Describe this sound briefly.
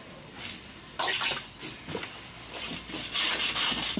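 Bread dough being kneaded by hand in a metal basin: irregular wet squishing and rubbing.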